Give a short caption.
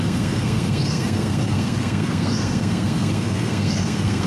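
Outdoor ambience.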